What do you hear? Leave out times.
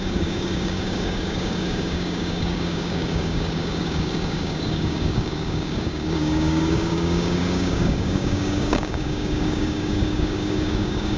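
Suzuki Hayabusa's inline-four engine running at speed, heard from a fairing-mounted camera under heavy wind and road rush.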